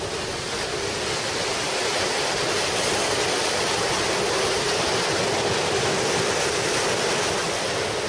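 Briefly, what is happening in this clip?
Ocean surf breaking and washing up a sand beach in a steady hiss that swells and eases with the waves.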